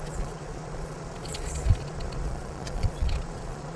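A Columbia black-tailed deer chewing and licking peanut butter at close range: faint wet clicks and smacks, with a couple of low thumps about two and three seconds in.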